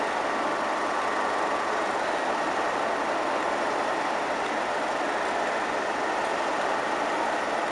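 Diesel engines of a pair of Class 37 locomotives, English Electric V12s, running steadily at a constant note with no revving.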